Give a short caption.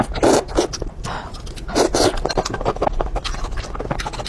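Close-miked chewing: wet, irregular mouth sounds of a person eating a bite of skewered meatball.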